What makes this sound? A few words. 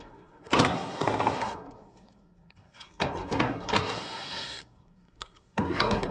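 impact driver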